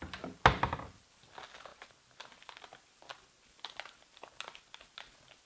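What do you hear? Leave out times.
Plastic wrapper of an Oreo cookie package crinkling as it is handled and peeled open.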